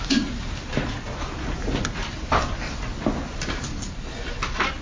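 Room noise between speeches: scattered soft knocks and clicks, about six or seven across a few seconds, over a faint low hum.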